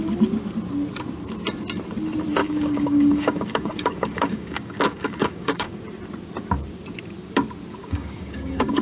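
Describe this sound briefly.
Scattered clicks as a Maxxis tubeless tyre is worked onto the rim.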